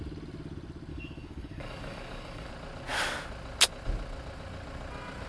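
Motorcycle engine idling with a steady low, evenly pulsed rumble. About three seconds in there is a short hiss, followed just before four seconds by a sharp click and a low thump.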